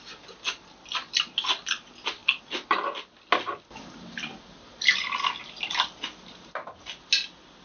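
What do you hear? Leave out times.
Scattered clinks, taps and scrapes of metal tongs on a cast-iron skillet and a stainless steel camping cup as cooked sausages and vegetables are handled and picked out of the pan.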